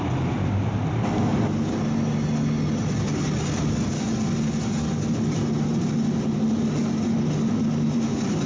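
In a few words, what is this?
tram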